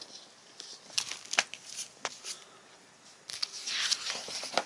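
A picture book being handled and its pages turned: a few sharp taps and clicks, then a papery rustle as a page turns about three and a half seconds in.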